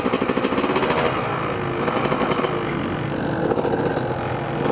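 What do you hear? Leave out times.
Kawasaki KX250 dirt bike engine running under way, its pitch rising and falling over and over with the throttle.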